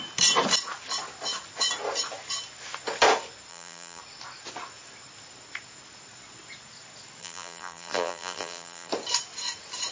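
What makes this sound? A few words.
knife scraping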